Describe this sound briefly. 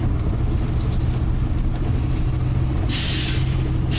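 Volvo B9TL double-decker bus running steadily, heard from on board, with a low engine hum.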